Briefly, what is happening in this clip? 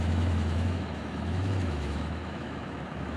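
The engine of a New Holland 1069 self-propelled automatic bale wagon running steadily as the machine drives across the field.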